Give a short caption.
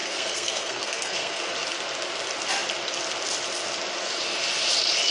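Rava appe batter sizzling in ghee in a cast-iron appe pan, a steady frying crackle, with occasional light taps of a spoon against the pan.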